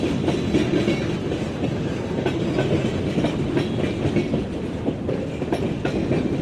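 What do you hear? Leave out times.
Freight train of boxcars rolling past close by: a steady rumble of steel wheels on rail with many sharp clicks and rattles.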